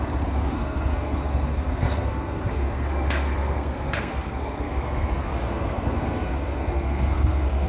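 Outdoor ambience: a steady low rumble with a few faint, short, high chirps scattered through it.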